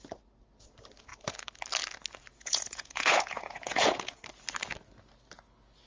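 A 2017 Panini Elite Extra Edition baseball card pack being torn open, its wrapper crinkling: a run of rustling tears, loudest about three and three and a half seconds in.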